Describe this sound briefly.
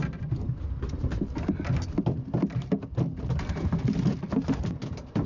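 A freshly landed dolphinfish (mahi-mahi) going nuts in the boat, its body and tail slapping and drumming against the hull in rapid, irregular knocks.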